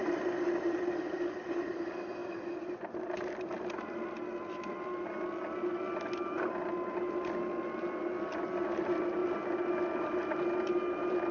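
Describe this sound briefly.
A steady engine hum with wind and road rush, as heard while riding.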